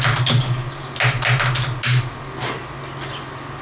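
Computer keyboard being typed: a quick run of about eight keystroke clicks over the first two seconds, then the typing stops.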